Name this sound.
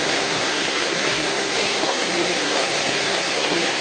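creek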